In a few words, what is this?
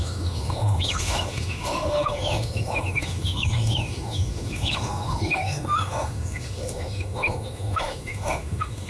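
guinea fowl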